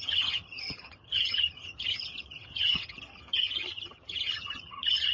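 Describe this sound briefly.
A flock of budgerigars chirping and chattering all at once, a dense, unbroken stream of short, high calls.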